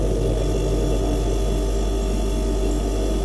Sound effects > Objects / House appliances
Small hotel refrigerator motor
Small hotel refrigerator running. Recorded on an H2essential.
condenser, hotel, refrigerator, small